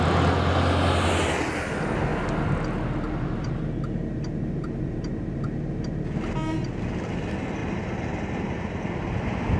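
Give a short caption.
Roadside traffic noise: passing vehicles with occasional horn toots, mixed with indistinct voices.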